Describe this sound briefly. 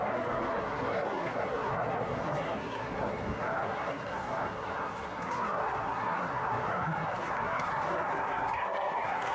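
Jet noise from a BAE Hawk T1's Adour turbofan as the display jet flies past: a steady, loud rushing drone with no sharp rise or fall.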